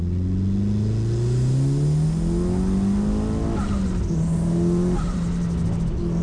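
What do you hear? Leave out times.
Mitsubishi Lancer Evolution VI GSR's turbocharged 4G63 four-cylinder, heard from inside the cabin under hard acceleration.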